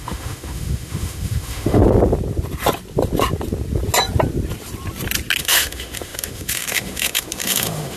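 Pieces of young jackfruit and a broad kitchen knife knocking on a wooden chopping board as they are handled and set down. There is a heavy low thump about one and a half seconds in, then a run of sharp knocks, most of them between two and a half and five and a half seconds in.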